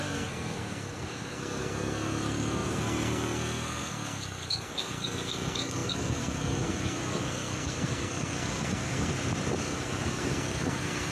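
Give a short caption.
Motorcycle engine running as the bike rides along.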